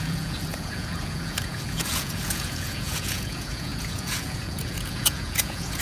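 Knife blade scraping the skin of a raw pork trotter in short, quick strokes, heard as a scatter of brief scratchy clicks, over a steady low rumble.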